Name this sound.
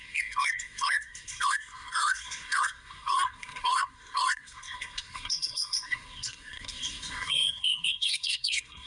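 songbird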